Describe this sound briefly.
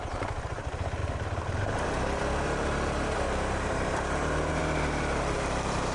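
Adventure motorcycle engine running at low speed over a rough, rocky dirt track.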